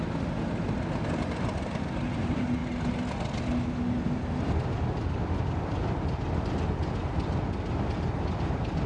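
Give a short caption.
Class 37 diesel locomotive 37198 running its English Electric V12 engine as it moves past at low speed and pulls away, a loud, continuous engine sound with a steady note.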